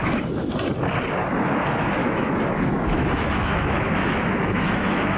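Gale-force wind buffeting the microphone: a loud, steady rushing rumble.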